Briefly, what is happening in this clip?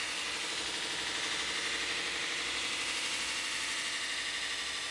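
A blade is pressed against the spinning wheel of a sharpening machine (Feinpließtbock), giving a loud, steady grinding hiss over the machine's running hum.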